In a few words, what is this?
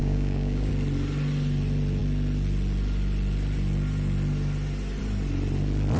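motorcycle engine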